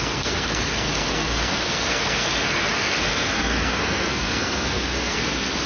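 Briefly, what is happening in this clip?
Steady rain falling, an even hiss of many drops.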